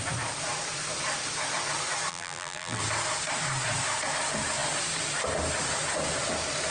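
Macaroni frying with fish sauce in a frying pan, sizzling steadily while a wooden utensil stirs it, with scattered small scrapes and taps against the pan.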